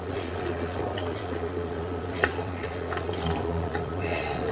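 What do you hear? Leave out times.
Eating ice cream with a metal spoon: scattered sharp clicks and scrapes of the spoon in a plastic tub, with soft mouth sounds of eating, over a steady low hum.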